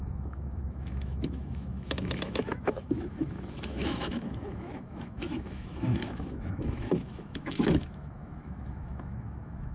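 Steady low hum of the motorized kayak underway while trolling, with scattered clicks and rustling, then two sharp knocks about six and a half and seven and a half seconds in.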